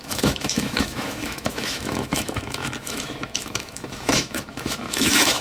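Plastic courier packaging of a parcel crinkling and rustling as it is handled and opened, with a few sharp snaps, the loudest about four seconds in.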